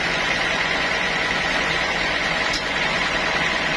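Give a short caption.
Sawmill saw machinery running steadily: an unbroken mechanical drone with a constant high whine.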